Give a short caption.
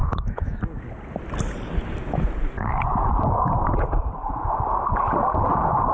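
Underwater noise of a swimming pool picked up by a submerged camera: a steady mid-pitched hiss over a shifting low rumble.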